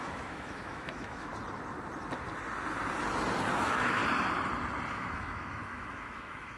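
A motor vehicle passing on a road: tyre and engine noise swells to its loudest about three and a half seconds in, then fades away, over a steady low rumble.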